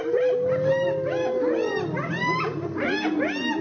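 A chorus of many animals calling at once: overlapping cries that rise and fall in pitch, with one long held cry that sags slowly through the first half.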